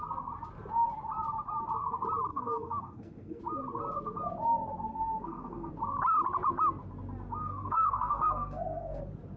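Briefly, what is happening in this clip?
Zebra dove (perkutut) cooing: rolling, trilled coo phrases repeated one after another with barely a pause, a few notes louder than the rest.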